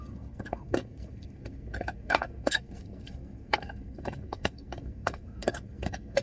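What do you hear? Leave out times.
Chopsticks clicking and scraping against a wide metal plate and a plastic food container as a cockle-and-chive topping is tipped onto rice and mixed in: many quick, sharp clinks.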